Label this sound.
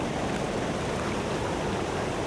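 floodwater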